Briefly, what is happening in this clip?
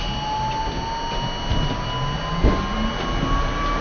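R32 subway train running.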